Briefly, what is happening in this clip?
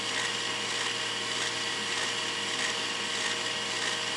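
Battery drill running steadily and slowly, its bit cutting a pilot hole through an oiled steel chainsaw guide bar and throwing off curls of metal swarf.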